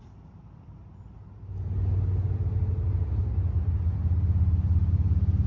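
Low, steady engine rumble of a motor vehicle close by, starting abruptly about two seconds in.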